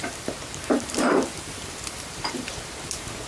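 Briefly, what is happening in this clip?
Wood fire crackling under a cooking pot.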